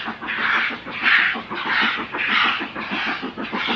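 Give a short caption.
Steam locomotive working hard as it approaches.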